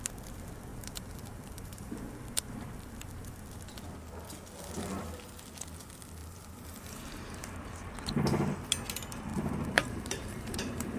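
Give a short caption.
Thick pork rind sizzling loudly on a hot rebar grill under a flat steel press.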